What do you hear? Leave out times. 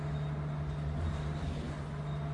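Nova Bus LFS city bus heard from inside the cabin while it runs: a steady engine and drivetrain drone with a few held tones over road noise.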